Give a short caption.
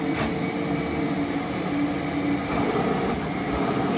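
Vacuum cleaner running steadily while its hose and brush nozzle are worked over a dog's short coat, the motor's whine shifting in pitch a little now and then.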